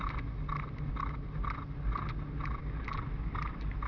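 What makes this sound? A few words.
horse hooves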